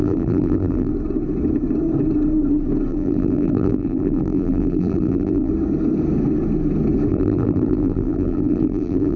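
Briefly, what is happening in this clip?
Ultra4 off-road race car's engine running steadily while driving a rocky trail, heard from on board the car.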